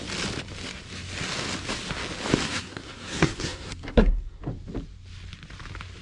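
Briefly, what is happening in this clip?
Handling noise inside a kei van.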